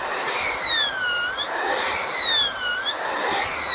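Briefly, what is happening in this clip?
570-watt corded electric drill, its motor rewound with copper wire, boring a 10 mm hole in a block of wood.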